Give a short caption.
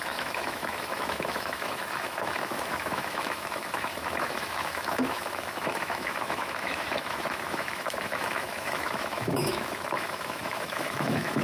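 Chicken wings frying in hot oil in a pan: a steady bubbling sizzle with many small pops and crackles.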